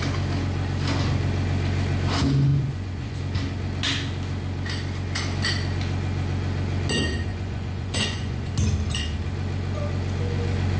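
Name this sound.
impact wrench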